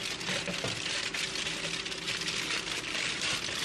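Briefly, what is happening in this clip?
Aluminium foil crinkling and crackling in bursts as it is lifted, bunched and folded, with a steady low hum underneath.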